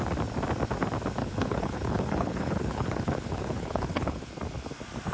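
Heavy wind buffeting the microphone, a low rumble with crackling, over a running walk-in cooler condensing unit. The buffeting eases about four seconds in.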